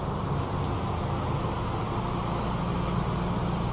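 Street traffic: a vehicle engine running with a steady low hum.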